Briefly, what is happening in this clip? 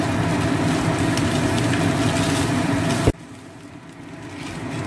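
Vegetable fried rice sizzling in a hot pan while it is stirred, with small clicks of the spatula against the pan.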